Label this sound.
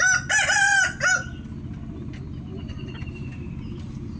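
rooster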